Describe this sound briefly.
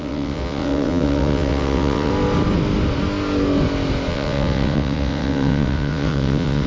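Single-cylinder adventure motorcycle engine running under way, its pitch sinking and climbing several times as the rider eases off and opens the throttle through bends, over steady wind and road rush.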